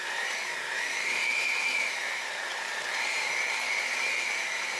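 Electric hand mixer running, its beaters working through a bowl of thick buttercream frosting (butter, shortening and powdered sugar) as it comes together. A steady motor whine that wavers slightly in pitch.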